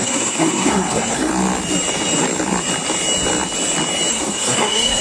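Electric hand mixer running at a steady speed, its beaters churning thick cake batter in a bowl, with a high steady motor whine.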